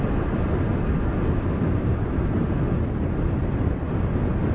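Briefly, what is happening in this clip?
Steady wind rush and road noise on a motorcycle rider's helmet microphone at cruising speed, with the Honda CB500F's parallel-twin engine running under it.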